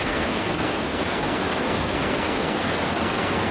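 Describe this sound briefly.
Steady roar of white water from the Salto de Eyipantla waterfall and the rapids below it, an even rushing noise that holds at one level throughout.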